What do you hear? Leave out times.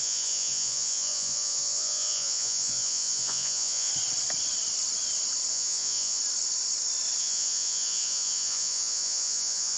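Steady, high-pitched chorus of insects, with a few faint chirps over it.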